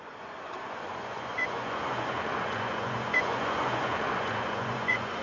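Gas station ambience with a gas pump dispensing fuel, fading in from silence: a steady noisy hum with a low pulsing drone, and a short high beep three times at even spacing.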